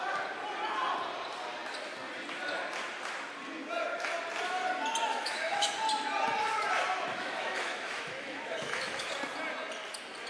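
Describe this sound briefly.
Live game sound in a basketball gym: a basketball bouncing on the hardwood and scattered sharp knocks among voices echoing around the hall.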